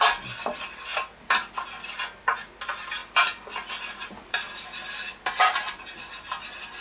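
A spoon stirring and scraping around a metal tray, mixing an oil-and-herb marinade, in quick, irregular scrapes.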